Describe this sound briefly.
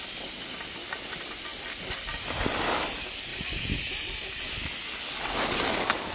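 Atomic skis carving and scraping over packed snow during a fast run, with wind rushing over the microphone; the scraping swells and fades with each turn.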